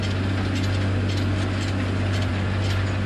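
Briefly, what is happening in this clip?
Tractor-drawn zone builder (subsoiler shank and rolling basket) ripping through thick wheat cover-crop residue: a steady low drone of the tractor and implement under dense crackling and clicking of straw and soil against the steel.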